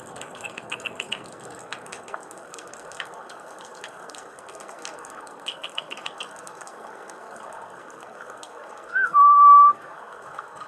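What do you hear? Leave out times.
Steady rain, with quick bursts of rapid high chips from a perched male Anna's hummingbird. Three louder whistled notes come at intervals: two slide down and hold briefly, and one rises.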